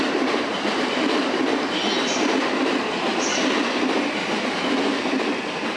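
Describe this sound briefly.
JR East E657 series limited express train moving along the platform, its wheels rumbling steadily on the rails, with several brief high squeals.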